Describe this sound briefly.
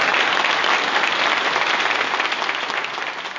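Audience applauding.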